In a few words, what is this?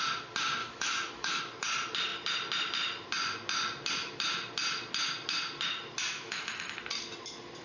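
hammer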